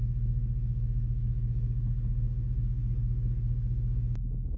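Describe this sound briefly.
Steady low rumble of a large SUV's engine and tyres on a gravel road, heard inside the cabin while driving.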